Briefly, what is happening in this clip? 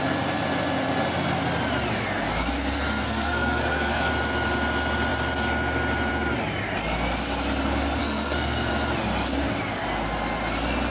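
CAT 980B wheel loader's diesel engine running as the bucket is raised and lowered.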